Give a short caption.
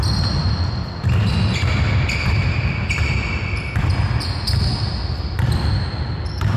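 Basketball dribbled on a hardwood gym floor.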